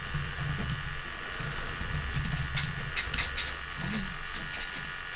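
Typing on a computer keyboard: scattered keystrokes in short runs with pauses between them.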